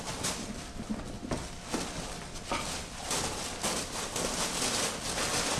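Polishing rag rubbed by hand over the freshly painted moped bodywork, a faint swishing in irregular strokes that run together into one longer stretch in the second half.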